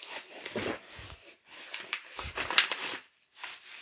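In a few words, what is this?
envelope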